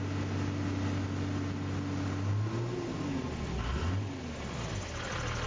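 Toyota Land Cruiser HJ61's 12H-T turbodiesel straight-six running steadily, heard from inside the cab. It is given two quick blips of throttle about two and a half and three and a half seconds in, the pitch rising and dropping each time, then settles back to idle.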